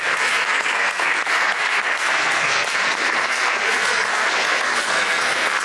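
An audience applauding steadily, a dense run of many hands clapping.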